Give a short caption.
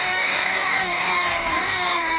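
Race motorcycle engine heard onboard at racing speed.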